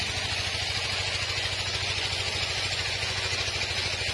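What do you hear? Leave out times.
Large band sawmill running.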